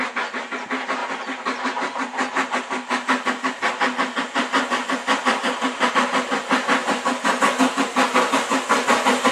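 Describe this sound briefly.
A steam locomotive working hard, its exhaust a loud, continuous rush.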